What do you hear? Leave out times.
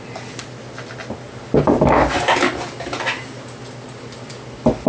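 Clicks and small knocks of parts being fitted to a handheld radio receiver's case as it is put back together.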